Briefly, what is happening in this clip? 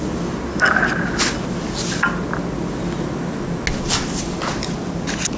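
Food being packed into a bento box by hand and with chopsticks.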